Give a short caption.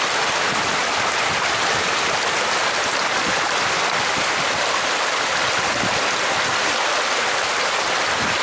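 Shallow creek running over gravel and logs: a steady wash of flowing water.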